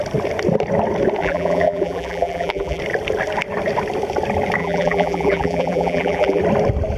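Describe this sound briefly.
Muffled underwater sound picked up by a camera held under the sea while snorkeling: a steady churning wash of moving water with gurgling and small clicks.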